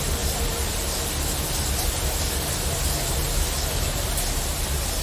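Steady rain hiss layered over a deep, continuous low drone of sci-fi city ambience, with no distinct events.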